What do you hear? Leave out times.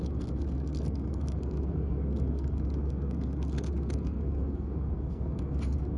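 Steady, deep cabin rumble of an Airbus A320-200 in flight.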